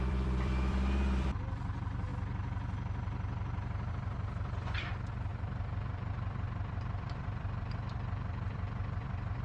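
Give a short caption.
Tractor diesel engine running steadily.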